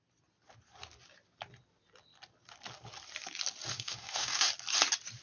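Thin cellophane-like plastic wrapping crinkling and tearing as it is pulled open by hand. A few light ticks come first, then the crinkling grows dense and louder in the last three seconds.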